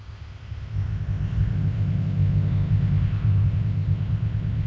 MSP 12R Approach - MSP 12R Approach 2022-07-10 1915
Recorded directly under the final approach for Runway 12R at Minneapolis/St Paul International Airport. Aircraft are no more than a couple hundred feet off the ground at this point. Planes departing on 17 can also be heard. Theres some noisy birds that can be heard as well.